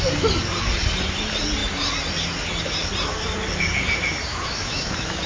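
Outdoor ambience of scattered small bird chirps and insects over a low steady rumble, with a short bird trill about three and a half seconds in.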